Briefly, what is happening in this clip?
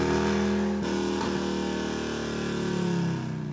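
Harley-Davidson CVO Road Glide's Milwaukee-Eight VVT 121 V-twin, fitted with a Sawicki Speed aftermarket exhaust, making a dyno pull under load. The revs climb steadily.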